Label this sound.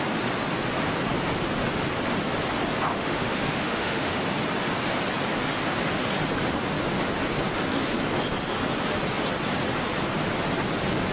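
storm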